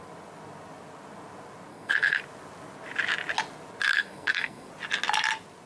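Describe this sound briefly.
Pills rattling inside a plastic pill bottle as it is handled and shaken, in about six short rattles with a few sharp clicks.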